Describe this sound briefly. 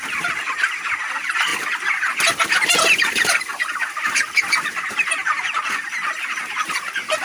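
A large flock of 33-day-old broiler chickens calling and clucking together in a continuous, dense chorus of many overlapping high calls.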